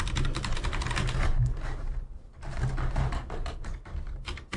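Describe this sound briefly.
Rapid typing on a computer keyboard in three quick runs of key clicks, with two short breaks between them.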